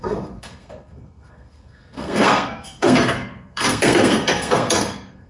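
Raw 3/16-inch steel corner guard being worked into place against a Jeep YJ's rear body tub and clamped. A few light knocks come first, then three loud bursts of metal scraping and rattling in the second half.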